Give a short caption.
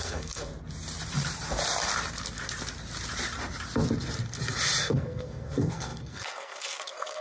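Rustling and crinkling of a thin sheet being handled and smoothed over a wooden cutting board.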